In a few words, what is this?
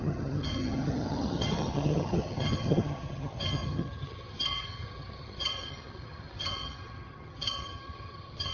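crossing bell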